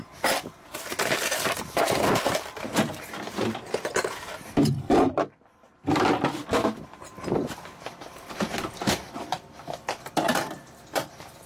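Soda cans and beer bottles being set down into containers: knocks and clinks of cans on ice in a foam cooler and on the hard plastic bottom of a trash can, with handling rustles in between.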